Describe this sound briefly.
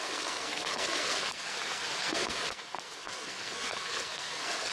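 Steady rain falling on forest foliage and leaf litter, with many individual drops ticking sharply.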